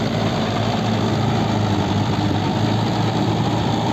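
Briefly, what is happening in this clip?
Mahindra Yuvo tractor's 45 hp diesel engine running steadily under load as it drives a rotary tiller through wet paddy mud.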